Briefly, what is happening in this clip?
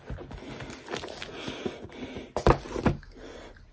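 Close rustling and handling noises from hands moving and brushing against clothing and each other.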